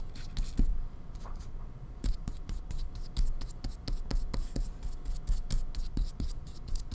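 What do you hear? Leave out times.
Small paintbrush stroking acrylic paint onto paper: soft, irregular scratchy brushing strokes, with light knocks of the hand and brush against the table.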